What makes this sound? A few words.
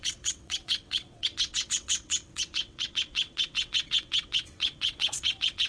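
sparrow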